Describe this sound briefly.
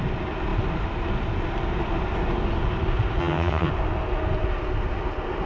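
Wind buffeting the microphone over the rumble of a bicycle's tyres on the road while riding.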